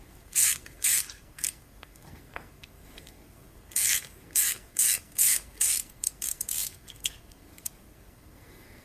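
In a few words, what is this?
chassis punch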